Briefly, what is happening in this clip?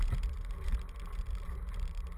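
Dog scooter rolling fast over a rough dirt trail: a loud, steady low rumble of the wheels and frame.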